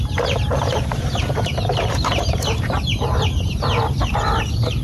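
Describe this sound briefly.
Hands scraping up and dropping loose, damp soil into a plastic toy dump truck bed: a continuous run of gritty scrapes and crumbles, over a steady low rumble.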